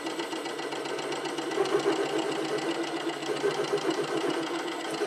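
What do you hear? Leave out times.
SC2 mini lathe running, its cutting tool facing a 3-inch aluminium block with a fast, even pulsing over a steady hum. This is an interrupted cut across the uneven face, with chatter.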